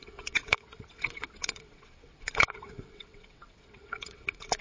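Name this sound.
underwater water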